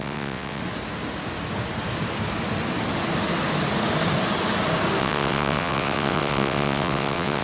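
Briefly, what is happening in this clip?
Regional electric multiple unit approaching and running past on the rails, its wheel and running noise growing steadily louder.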